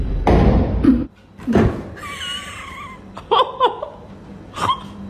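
A cat giving several short meows, after a noisy rustle and a single thud.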